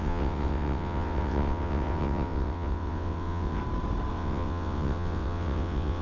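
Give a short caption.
Go-kart engine running at racing speed, heard from the driver's seat with wind buffeting the microphone.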